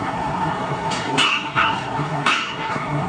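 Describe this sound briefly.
Repeated short metallic clinks and knocks from a hand working the steel tray and mould rails of a batasa machine, over a steady hum and background voices.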